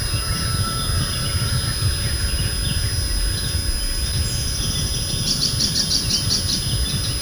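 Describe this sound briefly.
Steady low outdoor rumble with small birds singing over it.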